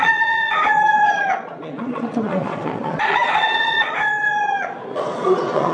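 Gamecocks crowing: two long crows, one right at the start and one about three seconds in, each falling slightly in pitch at its tail.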